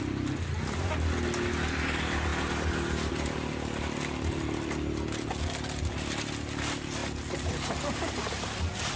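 Plastic wrapping crinkling and tearing as a parcel is unwrapped by hand, over a steady low engine-like hum.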